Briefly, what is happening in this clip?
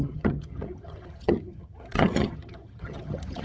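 Irregular knocks and thuds on a small wooden boat as a hooked fish is landed and handled, with water moving against the hull underneath.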